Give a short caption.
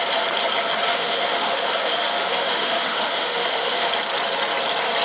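Coconut milk bubbling steadily in a non-stick pan on low heat, at the stage where it has thickened and the coconut oil is separating out.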